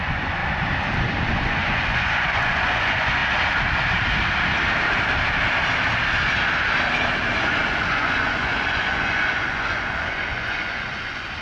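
Locomotive-hauled passenger train rolling past on an electrified line, a steady rushing rumble of wheels and coaches that swells and then fades near the end.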